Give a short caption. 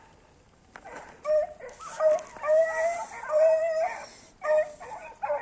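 Canines barking and yipping in rapid bouts of short, high calls.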